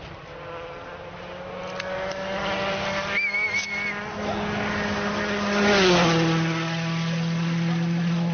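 Rally car engine running at high revs as the car approaches and passes close by about five and a half seconds in, the pitch dropping as it goes past, then pulling away. A brief high wavering squeal comes about three and a half seconds in.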